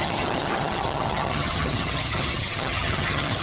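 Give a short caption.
Running noise of a moving train heard from an open doorway: wind rushing past and wheels rumbling on the rails, while a Howrah–Arambagh EMU local runs close alongside on the next track.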